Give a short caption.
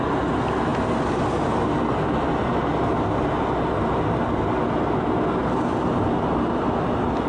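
Car driving at road speed on asphalt, heard from inside the cabin: a steady engine hum under continuous tyre and road noise.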